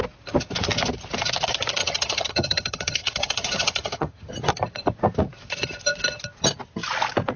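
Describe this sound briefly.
Batter being beaten by hand in a glass bowl: rapid clicking and scraping of the utensil against the bowl, in spells with short pauses.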